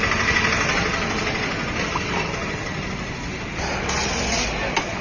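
Steady background hum of road traffic, with a low rumble swelling briefly about four seconds in, and a single sharp click about five seconds in.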